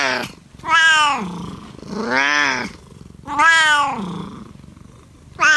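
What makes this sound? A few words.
cat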